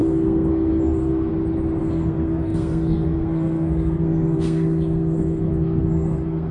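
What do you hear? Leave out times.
A large church bell from the cathedral's 11-bell chime, its hum dying away slowly after being struck.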